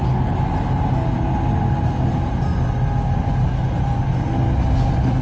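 SRT Red Line electric commuter train (a Hitachi AT100 unit) running between stations, heard from inside the carriage: a steady low rumble with a faint whine above it.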